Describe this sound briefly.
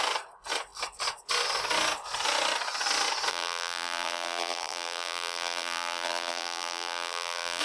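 A 1/28-scale RC car's brushless motor, run by a Furitek Momentum sensorless ESC, driving the car about on a wooden desktop: a steady gritty whir of motor, gears and tyres on wood.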